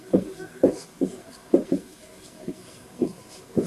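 Dry-erase marker writing on a whiteboard: about eight short, faint strokes as a word is written out.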